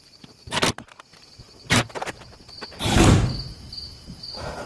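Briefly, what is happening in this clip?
Intermittent knocks and clunks of hand work on plywood doors and their wooden frame.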